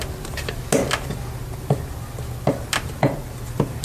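Irregular sharp metal clicks and knocks, about ten in four seconds, the loudest at the start and about a second in: a gearbox part being wiggled down onto its shaft in a Puch ZA50 moped engine case.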